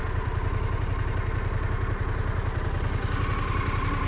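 Harley-Davidson Pan America 1250's V-twin engine running steadily at riding speed, its rapid even firing pulses under a rush of wind and road noise.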